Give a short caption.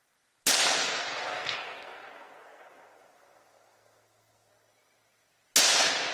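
Ten rifle shots.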